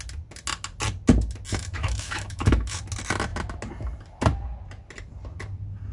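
Plastic clicking and scraping from a 2001 Ford F350 Super Duty fuse box as its clips are released and its layers prised apart. A quick run of sharp clicks comes in the first half, then a few sparse ones.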